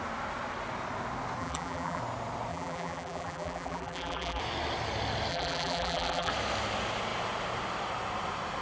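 A motor vehicle's engine running steadily with road noise, a low hum under an even rushing sound.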